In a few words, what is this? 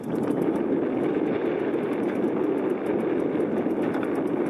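motor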